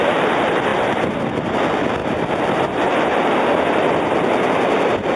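Steady rushing noise of wind buffeting the microphone over the wash of small breaking waves, with no pauses or distinct sounds standing out.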